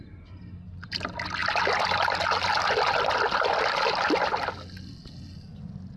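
A hand swishing and scrubbing in a basin of soapy water while washing a plastic toy: splashing and sloshing starts about half a second in and stops about three and a half seconds later.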